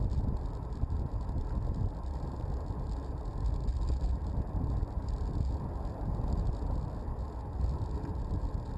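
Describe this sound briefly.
Car engine and tyre noise heard from inside the cabin.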